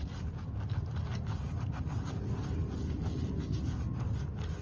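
Soft, faint scrapes of a silicone pastry brush spreading olive oil over a pita on a ceramic plate, over a steady low rumble.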